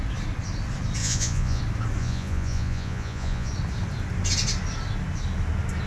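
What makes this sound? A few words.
kitten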